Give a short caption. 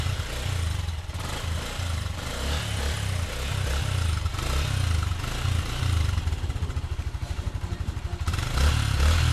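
Yamaha Sniper 150's single-cylinder four-stroke engine running through a Mody5 power pipe aftermarket exhaust, heard close at the tailpipe.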